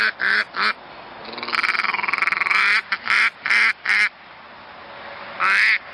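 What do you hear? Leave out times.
Double-reed polycarbonate mallard duck call with a cocobolo barrel, blown by mouth to imitate mallard quacks. It opens with fast runs of short quacks and one longer quack that bends in pitch.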